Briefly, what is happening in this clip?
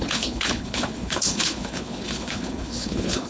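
A deck of oracle cards being shuffled by hand, a quick, uneven run of soft card clicks and flicks.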